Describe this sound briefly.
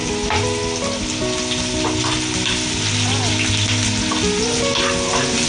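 Chopped onions sizzling in hot oil in a frying pan, with a steel spoon clicking and scraping against the pan as they are tipped in and stirred.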